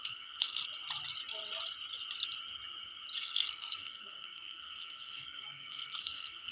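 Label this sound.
poured water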